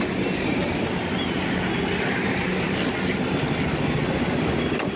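Steady vehicle hum in the background, and one sharp snap about five seconds in as the scooter's hinged seat is shut and latches.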